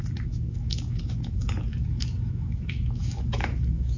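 Sticky homemade slime of glue, baking soda and contact solution being stirred and pulled with a wooden popsicle stick in a plastic cup: irregular small wet clicks and squelches as the stick and slime pull apart. The slime has thickened but is still sticky.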